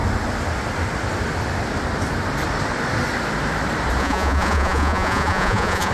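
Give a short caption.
Street traffic: a steady hum of passing cars, swelling and fading.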